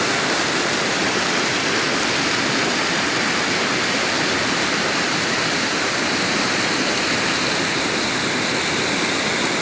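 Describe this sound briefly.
Muddy floodwater rushing and churning over rock slabs below an overflowing reservoir, a steady, even rush of water.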